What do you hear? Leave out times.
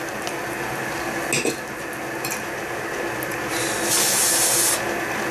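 Stovetop kettle heating on the gas stove: a steady rushing hiss that grows slowly louder.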